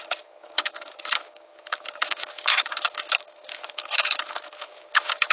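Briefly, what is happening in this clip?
Orange fabric covering being handled and peeled off a van door trim board: irregular rustling and crinkling, with light clicks and knocks of tools and the board on a wooden bench. A faint steady tone runs underneath.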